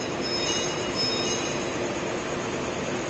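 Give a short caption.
Parcel train pulling out on the adjacent track and rolling past close by: a steady rumble of the moving cars.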